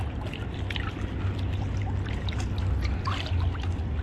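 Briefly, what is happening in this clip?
Swimming pool water splashing and lapping around a man and a toddler, small splashes and drips over a steady low rumble.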